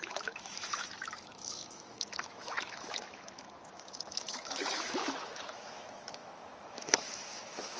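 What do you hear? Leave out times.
Kayak paddling: water splashing and dripping off the paddle in irregular bursts.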